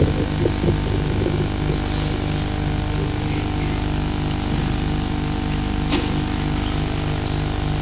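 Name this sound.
hum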